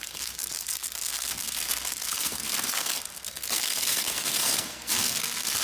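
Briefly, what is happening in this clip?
Plastic wrapping crinkling and rustling continuously as ceiling fan blades are unwrapped.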